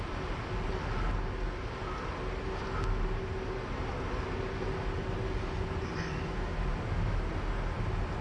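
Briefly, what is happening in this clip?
Cabin noise of a Volkswagen Caddy with a two-litre engine cruising at steady speed on an open road: a low, even engine drone under tyre and road rumble, with a faint steady hum.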